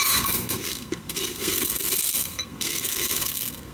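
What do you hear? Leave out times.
Dry cereal flakes (Fitness cereal) pouring from a jar into a glass bowl, nudged out with a plastic scoop, rattling and rustling against the glass in irregular bursts.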